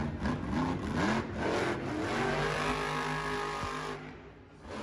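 Grave Digger monster truck's supercharged V8 revving in several quick rising bursts, then held at high revs for a couple of seconds before easing off and picking up again near the end.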